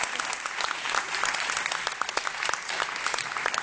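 Live audience applauding: many hands clapping in a dense, steady stream.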